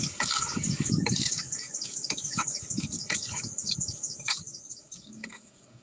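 Hot oil sizzling faintly in a wok as fried dried red chillies are lifted out with a spatula and wire strainer, with several sharp clicks and crackles; it dies away about four and a half seconds in.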